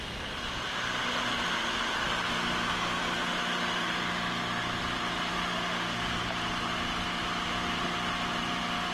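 Electric heat gun running, a steady fan whir with hissing hot air. It is heating a propeller-shaft strut to free a stuck cutless bearing.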